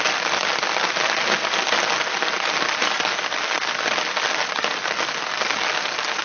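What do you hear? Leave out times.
Steady rain falling, with many close individual drops ticking on a clear plastic umbrella held just above the recorder.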